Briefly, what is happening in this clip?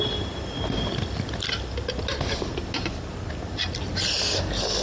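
Spoon clinking against a ceramic soup bowl and eating noises.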